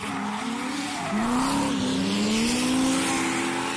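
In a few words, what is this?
drift car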